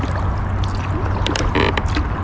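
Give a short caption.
Kayak being paddled: paddle strokes in the water with scattered light clicks and knocks, over a steady low rumble.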